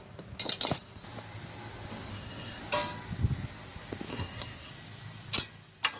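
Metal clinks and clatters as a Toyota Etios front brake caliper and its worn-down pads are pried off and pulled out of the caliper bracket. They come in three short clusters: about half a second in, around three seconds, and toward the end.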